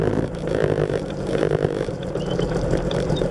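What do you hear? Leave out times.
The microlight trike's Rotax 582 two-stroke engine runs at low power while taxiing on the ground, its speed rising and falling with the throttle.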